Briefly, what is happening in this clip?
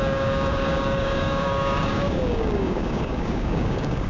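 Four-cylinder sport bike engine screaming near its redline at full throttle, over heavy wind rush.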